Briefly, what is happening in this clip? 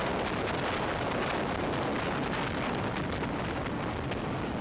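Steady rumble of a passenger train running over a long rail bridge, heard from aboard, with wind rushing over the microphone.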